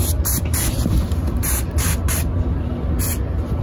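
Pressurized hand sprayer wand spraying liquid insecticide into a chair frame to treat bed bugs, in a series of short hissing bursts, several a second.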